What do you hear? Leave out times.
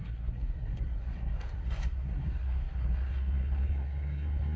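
Pickup truck engine and road noise heard from inside the cab while driving, a steady low drone whose pitch steps down, up and down again as the speed changes.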